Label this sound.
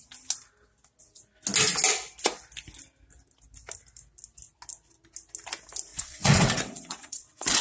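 test leads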